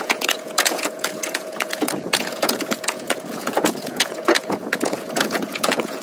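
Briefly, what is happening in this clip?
Split firewood being tossed from a pickup bed onto a pile.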